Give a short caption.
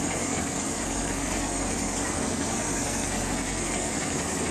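Vardhman five-fan, basket-fed multicrop thresher running steadily while threshing paddy: a dense, unbroken machine noise from the drum and fans, with a low engine-like hum beneath.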